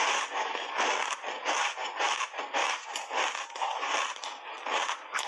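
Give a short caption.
Crunchy block ice coated in milk powder being chewed with big bites, close to a clip-on microphone: a rapid, continuous run of crisp crunches.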